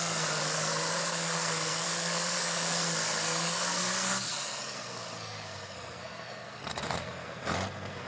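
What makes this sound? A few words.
tractor engine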